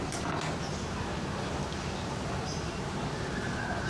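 A quick cluster of three or four light clicks about half a second in, then a quiet steady background hiss.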